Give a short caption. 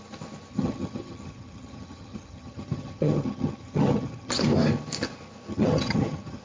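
Breath and mouth sounds of a man taking a drag on a vape.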